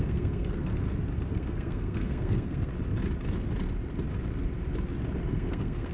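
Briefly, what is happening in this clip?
Car driving across rough grassland, heard from inside the cabin: a steady low engine and tyre rumble with a constant hum and scattered small knocks and rattles.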